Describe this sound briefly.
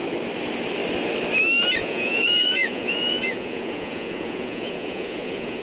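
Bald eagle calling.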